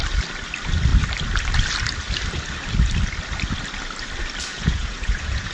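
Shallow stream trickling over rocks, a steady light rush of water, with irregular low thumps and bumps through it.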